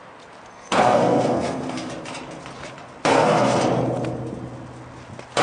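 Sledgehammer striking the stripped metal body of a dishwasher three times, each blow a loud clang that rings on and fades over about two seconds.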